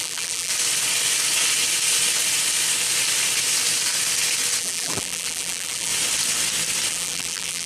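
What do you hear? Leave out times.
Two New York strip steaks searing in a hot cast iron skillet: a steady sizzle with a few faint pops.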